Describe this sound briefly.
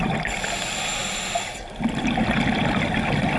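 Scuba diver breathing through a regulator underwater, heard through the camera housing.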